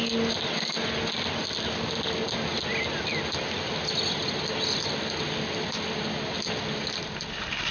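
European hedgehog crunching dry cat kibble from a plate: irregular small crunches and clicks, thinning out near the end.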